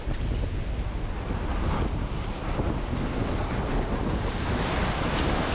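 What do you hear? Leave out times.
Surf breaking and washing around the boulders of a rock jetty, with wind buffeting the microphone.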